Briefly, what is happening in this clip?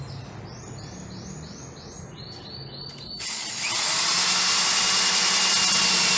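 Cordless drill with a spade bit boring through a wooden dowel.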